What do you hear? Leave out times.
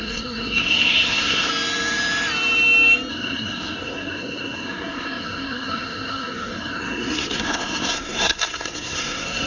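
Radio-controlled scale model Hitachi Zaxis 870 excavator's motors and hydraulics whining as the arm and bucket dig.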